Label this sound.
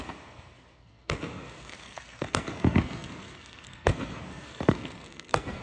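fireworks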